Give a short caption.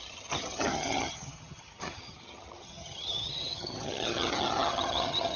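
Brushless electric motor of an HPI Jumpshot Flux RC truck whining up and down as it races over dirt jumps, with tyres scrabbling on loose dirt.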